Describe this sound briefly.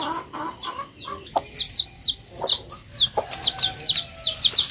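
Chicks peeping over and over.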